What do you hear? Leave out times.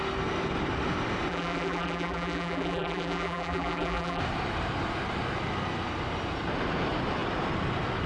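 Ducati Scrambler Sixty2's air-cooled L-twin running under way, mixed with steady wind rush on the microphone.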